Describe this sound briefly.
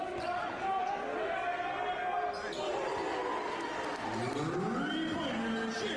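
A basketball bouncing repeatedly on a hardwood gym floor during live play, over a constant murmur of crowd voices, all echoing in a large gymnasium.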